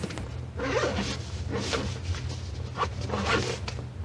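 Zipper on a fabric backpack being pulled shut in several short, faint pulls.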